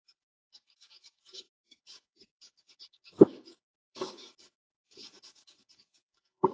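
Sanding block scraping over the painted surface of a terracotta flower pot in short, scratchy strokes. A sharp knock comes about three and a half seconds in, with softer thumps after it.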